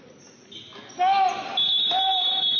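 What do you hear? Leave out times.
Basketball game sounds echoing in a gym: a ball bouncing and sneakers squeaking on the hardwood, with players' voices.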